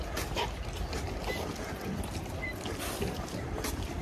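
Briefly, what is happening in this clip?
Footsteps on stone paving, irregular clicks over a steady outdoor background noise.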